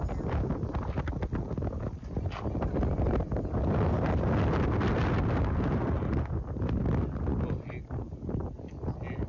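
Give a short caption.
Strong wind blowing across a phone's microphone.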